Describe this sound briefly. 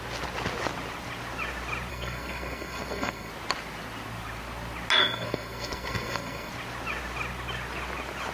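Two golf shots. Each is a sharp click of the club striking the golf ball.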